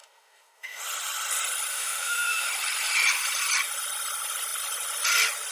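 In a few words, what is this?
lathe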